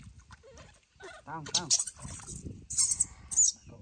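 Water splashing as hands scoop and pour it over a newborn baby monkey being bathed in a shallow pool. The baby gives a short, wavering cry about one and a half seconds in. Two sharp splashes near the end are the loudest sounds.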